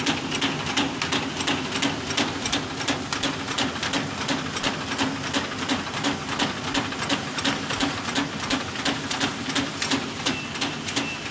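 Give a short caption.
Flat/satchel paper bag making machine running.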